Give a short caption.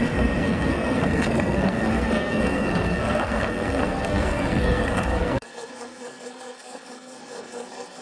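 Electric go-kart driving at speed: its 1000 W brushless motor whines steadily over a noisy rush.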